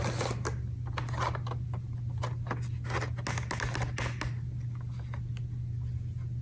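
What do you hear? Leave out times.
Plastic retail packaging crinkling and rustling in the hands, in short irregular bursts with a few sharp clicks and taps, over a steady low hum.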